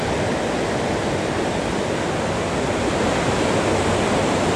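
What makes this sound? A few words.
river rapids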